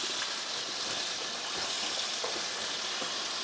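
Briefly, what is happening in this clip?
Skinless pheasant breasts frying in butter and olive oil, a steady sizzle.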